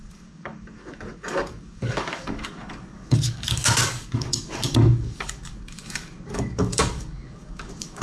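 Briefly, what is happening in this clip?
Irregular clicks, taps and knocks of a screwdriver and loose screws being handled against a TV's plastic back cover, with light rustling of paper and tape as the screws are stuck to a sheet.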